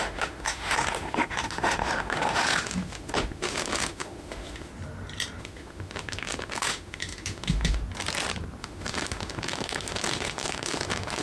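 Blind-box packaging handled and opened by hand: scattered rustles and clicks at first, then dense crinkling of the shiny black pouch inside the box over the last several seconds.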